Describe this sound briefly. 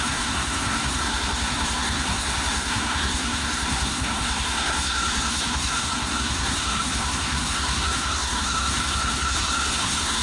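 Vertical band sawmill running steadily while a log is fed through its blade and sawn into slabs: a constant machine drone with a thin high whine and a fast low throb.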